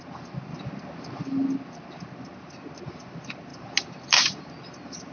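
Antique fusee pocket watch ticking rapidly and evenly, faint. A dull knock about one and a half seconds in, and a sharp click about four seconds in, the loudest sound, with a lighter click just before it.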